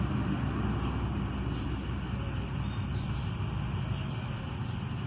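Steady outdoor background noise: a low rumble under a soft, even hiss.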